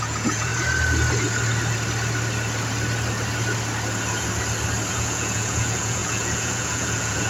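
2005 Chevrolet Colorado engine idling steadily in the open engine bay, a low even hum with a faint high whine over it.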